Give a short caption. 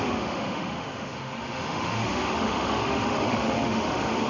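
Rear-loader garbage truck idling.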